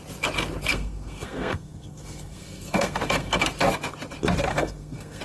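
Light handling noise from an opened power station's plastic casing being held and moved: a scatter of soft scrapes and small clicks.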